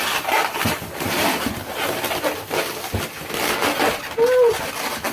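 Long inflated latex twisting balloons rubbing and squeaking against each other and the hands as they are twisted and handled, in irregular short squeaks and rubs, with a brief pitched squeak about four seconds in.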